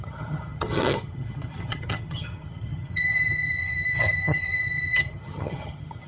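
Microtek Legend 650 UPS's internal buzzer sounding one steady, high beep of about two seconds, about halfway in, after its power button is pressed. Before the beep, the plastic case is handled with light rubs and clicks.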